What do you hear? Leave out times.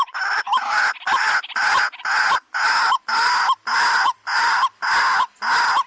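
White-breasted waterhen calling.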